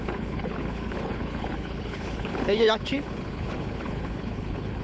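Motorcycle running steadily while being ridden, a low even engine and road-and-wind noise.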